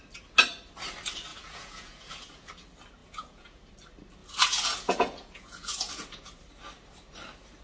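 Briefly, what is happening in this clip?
Cutlery clinking against a bowl while eating meatball soup.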